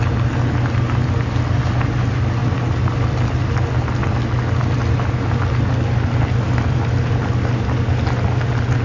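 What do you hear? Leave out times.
Pot of seafood boil with vegetables bubbling on the stovetop over a steady low rumble.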